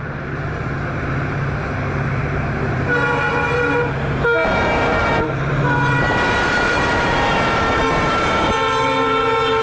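Indian Railways WDG-4D locomotive, a two-stroke diesel, passing at speed with a goods train while sounding its horn. A short blast comes about 2.5 s in, then a long blast that falls in pitch as the engine goes by, over the engine's low drone and the loud rush of the locomotive and wagons passing.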